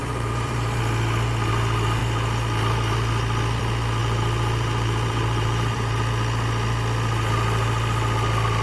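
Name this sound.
diesel engine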